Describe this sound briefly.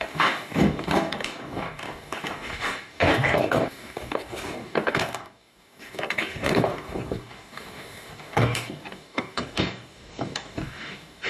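Irregular knocks, clunks and clicks of hands and a hand tool working on an Arctic Cat snowmobile's plastic body panels and their fasteners.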